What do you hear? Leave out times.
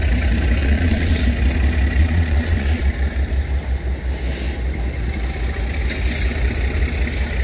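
NSWGR 48 class diesel-electric locomotive's six-cylinder Alco engine running under load while shunting steam locomotives, a loud, fast, even low beat.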